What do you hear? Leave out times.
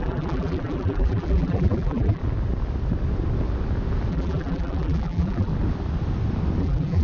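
Strong wind buffeting the microphone in a steady low rumble, over the wash of a choppy open sea.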